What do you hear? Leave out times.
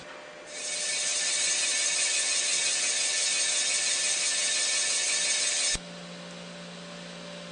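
Cylinder boring bar boring a repair sleeve in an AMC 258 straight-six block.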